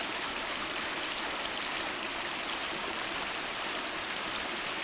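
Shallow, rocky stream running steadily over stones: an even, constant rush of water.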